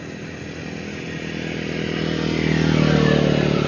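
A motorcycle engine running on the road, growing louder over the first three seconds as it approaches, then holding a steady hum.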